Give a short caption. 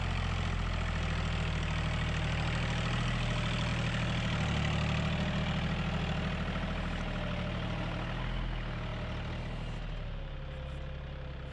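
Farm tractor engine running steadily while it pulls a laser land leveler across a tilled field.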